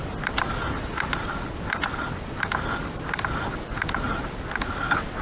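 Fly line being retrieved by hand, with a sharp double click about every three quarters of a second as each pull draws the line through the fingers and rod guides.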